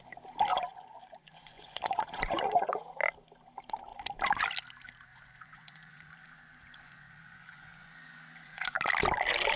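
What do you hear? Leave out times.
Swimming heard through a GoPro underwater.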